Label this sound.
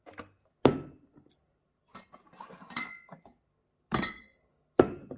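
glass bottle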